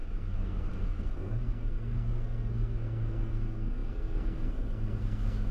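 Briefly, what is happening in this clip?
BMW E30 318i four-cylinder engine with a sports exhaust, heard from inside the cabin: it pulls up through the gears.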